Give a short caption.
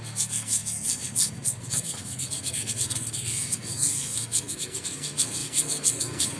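Toothbrush-style stiff brush scrubbing the aluminium crankcase of a small diesel engine with cleaning fluid, in rapid back-and-forth bristle strokes that work off crusted grime.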